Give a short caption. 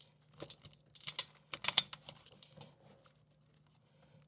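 Intermittent metallic clinks and rattles of hand tools and sockets, with short runs of rapid clicking, as starter mounting bolts are threaded in and tightened.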